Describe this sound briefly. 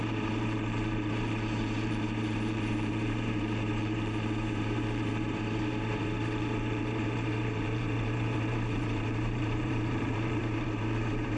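Motorcycle engine running at a steady cruise, a constant low drone that does not change pitch, with wind rushing over the microphone.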